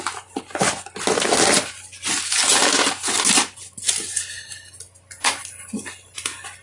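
Paper and plastic trading-card packaging crinkling and rustling as it is handled, in irregular bursts, with one sharp click past the middle.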